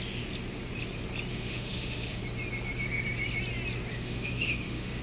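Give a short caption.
Early-morning bush ambience: a steady high-pitched insect drone.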